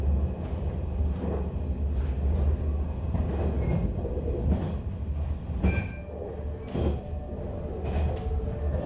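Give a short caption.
Cabin ride noise of a 485 series electric express train running at speed: a steady low rumble with occasional rail clicks.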